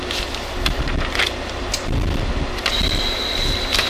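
A steady low background hum with a few faint rustles and clicks as a book's pages are handled. A thin, steady high tone comes in near the end.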